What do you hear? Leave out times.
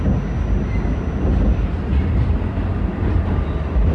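Interior of an R46 subway car running along the track.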